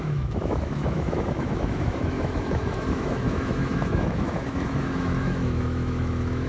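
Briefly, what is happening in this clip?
Side-by-side off-road vehicle being driven over desert ground: engine running under a constant rough, bumpy rumble.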